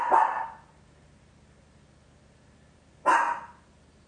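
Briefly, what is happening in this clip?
Papillon, a toy-breed dog, barking.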